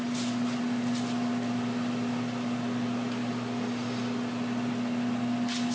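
Steady electrical hum with a low, even tone from idle, powered-up machinery, with a few faint clicks.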